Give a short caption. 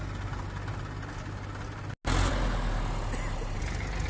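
Massey Ferguson tractor's diesel engine running under load as it pulls a heavily loaded trailer.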